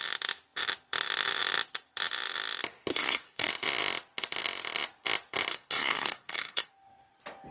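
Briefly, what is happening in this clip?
MIG welder tack-welding a shortened steering column in place.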